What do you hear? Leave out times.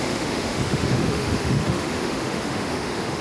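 Fast-flowing, churning river water rushing steadily, mixed with wind on the microphone.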